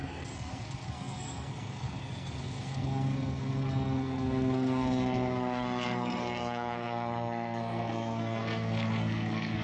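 Aerobatic biplane's propeller engine droning as it flies past. The engine note swells about three seconds in, then falls slowly in pitch through the rest of the pass.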